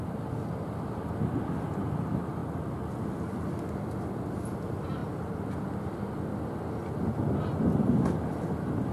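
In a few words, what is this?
ambient noise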